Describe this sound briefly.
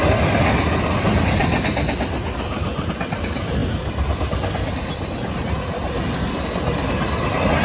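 Freight train of mixed cars rolling past: steady wheel-on-rail rumble and clatter with clickety-clack over the rail joints.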